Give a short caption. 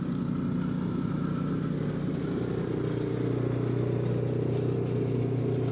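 Remote-controlled gas snowblower's engine running steadily under load as the machine clears and throws snow.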